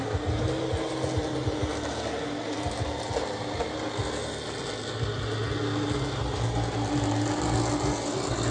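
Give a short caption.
N-scale model railbus and its trailer running along the track: the small electric motor whirring, its pitch wavering slightly as the speed changes, over a steady low hum.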